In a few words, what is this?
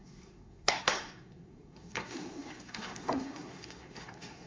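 people moving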